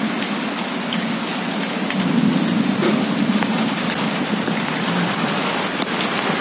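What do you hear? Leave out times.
Heavy rain pouring onto a flooded street and its puddles, a steady hiss.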